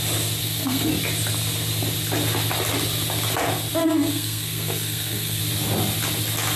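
Plastic shrink-wrap and a cardboard toy box being torn open and handled: crinkling and rustling, with a sharp snap about three and a half seconds in and more crackling near the end. A steady low hum runs underneath.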